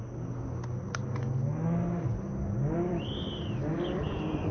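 Jet ski engine running out on the water, its pitch rising and falling as it revs up and eases off.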